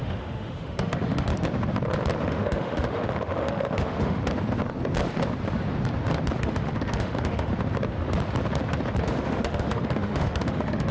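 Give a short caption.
Aerial firework shells bursting in a loud, rapid barrage of overlapping bangs.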